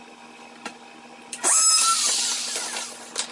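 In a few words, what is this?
rotary tool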